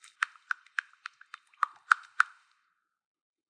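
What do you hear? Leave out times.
Hands pushing gelatin sheets down into cold water in a ceramic bowl.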